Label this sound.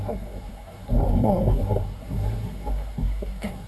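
personal watercraft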